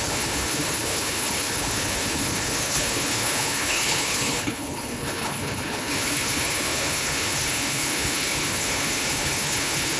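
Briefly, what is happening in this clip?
Robot-mounted drill spindle drilling holes in an aluminium roof rail over steady machine running noise.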